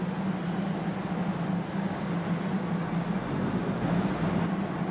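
Diesel train engines running with a steady low drone as a diesel railcar pulls slowly into the platform. A deeper rumble swells about three seconds in.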